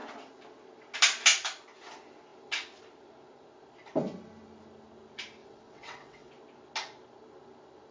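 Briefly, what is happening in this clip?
Pellet gun firing at a metal Band-Aid tin.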